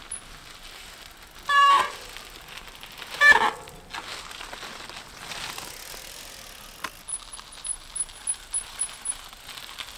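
Mountain bike ridden at walking pace over low stone drop-offs under controlled braking: two short, loud squeals of the brakes about one and three seconds in, the second the louder. Later comes a run of light ticks and clicks from the bike, about three a second.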